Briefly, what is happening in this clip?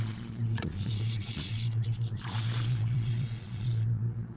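Bass boat's bow-mounted electric trolling motor humming steadily.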